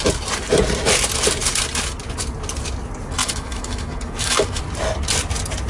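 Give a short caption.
Irregular knocks and clicks of fruit being cut and handled: a knife tapping on a cutting board and things being picked up and set down.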